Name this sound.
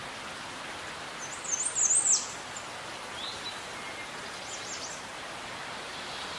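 bird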